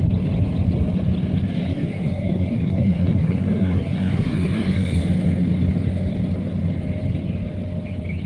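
Kubota combine harvester's diesel engine running steadily under load as it cuts rice: a continuous low hum with a rumble, growing a little fainter over the last few seconds.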